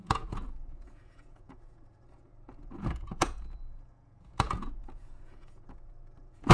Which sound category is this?
Sound effects > Objects / House appliances